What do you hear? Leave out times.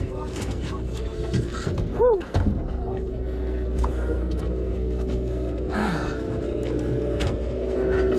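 Steady drone of a sportfishing boat's engine under way, with background voices and scattered clicks and knocks on the deck.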